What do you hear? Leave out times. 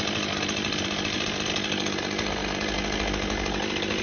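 Stihl MS 201 C-M two-stroke chainsaw running at speed.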